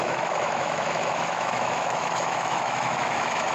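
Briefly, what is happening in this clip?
Pezzolato PTH 40.70 drum wood chipper, driven off the tractor's PTO, running under load as it chips wooden slabs and boards, with the tractor engine pulling steadily underneath. A loud, continuous din with no pauses.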